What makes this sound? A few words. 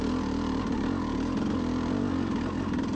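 dirt bike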